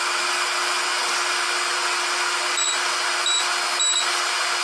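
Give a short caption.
Hot air rework station blowing steadily over the MOSFETs on a circuit board, with a faint high fan whine.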